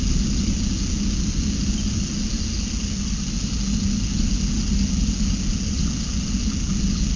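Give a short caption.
Storm noise on the nest-box microphone: a steady, loud low rumble with a faint hiss, typical of wind buffeting the box.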